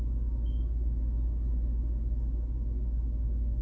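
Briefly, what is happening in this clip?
Steady low electrical-type hum with a rumbling undertone, unchanging throughout; no distinct handling sounds stand out.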